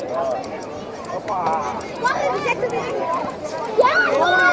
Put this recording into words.
Boy scouts playing on the wide main square of the town, a local market and Peruvian people selling rubbish.